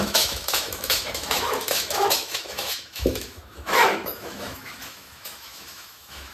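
Pembroke Welsh Corgis whimpering amid a quick run of clicks and scuffles, which die down about four seconds in.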